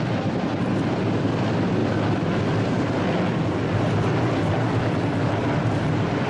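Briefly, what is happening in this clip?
Formation of helicopters (UH-1J utility, AH-1S attack and OH-6 observation helicopters) flying overhead: a steady, continuous rotor and turbine drone with a low multi-pitched hum.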